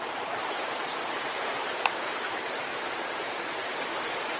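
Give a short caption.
Fast river current rushing past, a steady even hiss of churning water. A few sharp clicks stand out.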